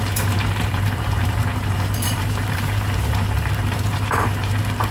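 Meatball-and-cabbage broth boiling in a pot on a gas burner, a steady bubbling hiss over a constant low hum, with a few light clicks of a metal spoon against the pot. The clearest click comes about four seconds in.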